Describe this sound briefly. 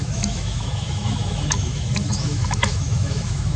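Outdoor ambience.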